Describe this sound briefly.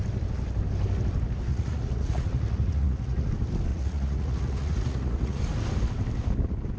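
Wind buffeting the microphone with a heavy, constant rumble, over water rushing and splashing against a small sailboat's hull as it sails.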